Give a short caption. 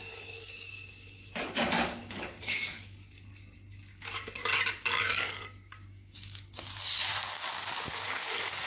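Hot oil tempering (tadka) poured from a steel pan into buttermilk in a clay pot, hissing as it hits.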